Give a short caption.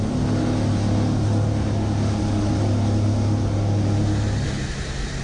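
Three Suzuki outboard motors running at speed, a steady engine tone under the rush of wake water and wind on the microphone.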